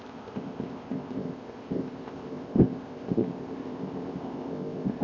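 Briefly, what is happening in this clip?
NER 1903 petrol-electric autocar approaching slowly along the track: a steady rumble that grows louder as it nears, with irregular knocks.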